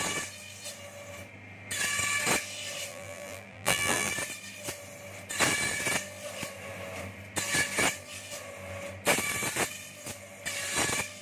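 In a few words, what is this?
planer machine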